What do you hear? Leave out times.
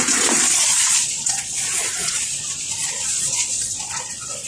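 Hands squeezing and crumbling lumps of sand-cement in a plastic tub of water: wet gritty crackling and sloshing as the lumps break down into slurry.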